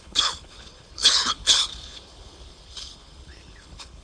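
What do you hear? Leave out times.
A person coughing.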